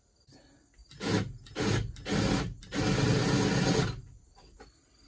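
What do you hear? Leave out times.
Cordless drill boring holes through a metal threshold plate.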